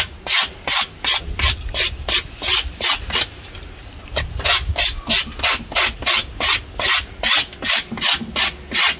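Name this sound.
knife scraping bark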